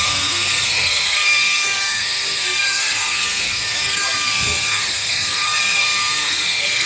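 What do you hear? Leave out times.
DeWalt rotary polisher running at a steady speed with a steady whine, its foam pad buffing a faded plastic headlight lens that has been sanded with 500-grit paper.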